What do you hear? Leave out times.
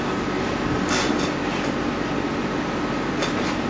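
Steady mechanical hum, like a fan running, with a few small sharp clicks and taps.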